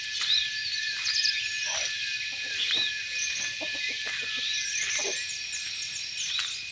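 Birds calling, with repeated short arching chirps and a few lower calls, over a steady high-pitched insect trill.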